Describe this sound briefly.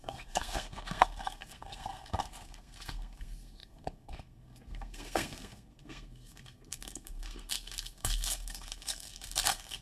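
Foil trading-card packs being torn open and their wrappers crinkled by hand, in irregular rips and crackles.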